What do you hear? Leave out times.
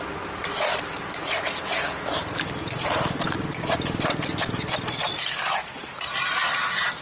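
A wooden spatula stirring thick duck curry in a metal kadai, scraping and knocking against the pan in quick irregular clicks, with the meat sizzling.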